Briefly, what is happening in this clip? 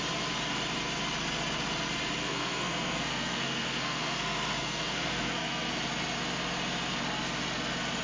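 Wood-Mizer LT35 portable bandsaw mill running, its engine steady while the band blade saws lengthwise through a Douglas fir log.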